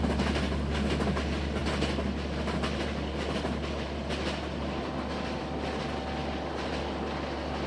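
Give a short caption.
A broad-gauge passenger train's coaches roll past on the track, with wheels clicking over the rail joints under a steady low rumble.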